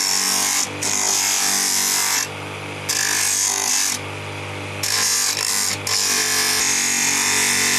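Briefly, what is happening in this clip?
Electric bench grinder running, with the wooden handle scales of a full-tang kukri pressed against its abrasive wheel: a loud, continuous grinding of wood being ground down to the shape of the tang. Several short breaks, where the work is lifted off the wheel, leave only the motor's steady hum.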